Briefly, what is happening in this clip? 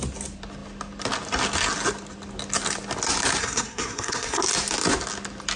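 Hands peeling adhesive tape and seal stickers off a small cardboard box: irregular bursts of scratching, tapping and crinkling of the packaging.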